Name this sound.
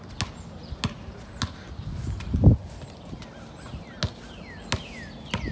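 tapping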